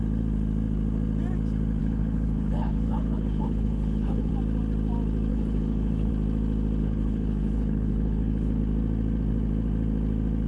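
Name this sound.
motorcycle engine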